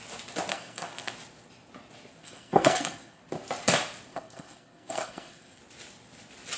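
Plastic cling wrap crinkling and rustling as it is handled: scattered irregular crackles, the loudest about two and a half and three and a half seconds in.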